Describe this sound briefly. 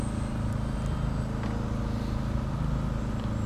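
Steady drone of an electric RC model airplane's motor and propeller in flight.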